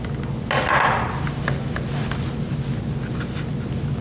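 A small glass bowl set down on a stone countertop: two quick knocks close together about a second in, then faint room tone with a low steady hum.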